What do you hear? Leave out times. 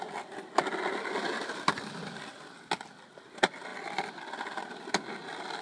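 Skateboard wheels rolling over the concrete of a skatepark pool, a rough continuous rumble that swells and fades as the board carves and turns.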